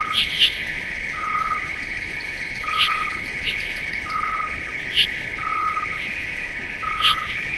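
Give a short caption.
Tropical-forest ambience.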